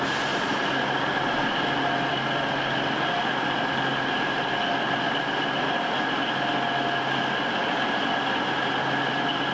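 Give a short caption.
Class 153 diesel multiple unit standing at the platform with its engine idling: a steady hum with a constant high-pitched whine over it.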